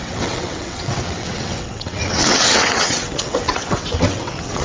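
Irregular clattering knocks and rustling, with louder rushes of noise, from a cow being held and handled in a barn stall.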